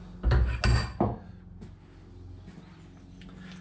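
A few sharp metal clanks from a steel bench vice being tightened, the loudest about a second in, then quiet workshop background.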